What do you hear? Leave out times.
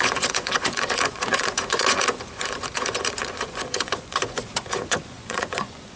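Ratchet wrench clicking in quick runs as the nut on a car battery's terminal clamp is tightened to reconnect the battery.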